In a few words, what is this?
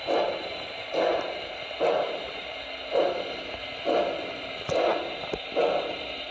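model train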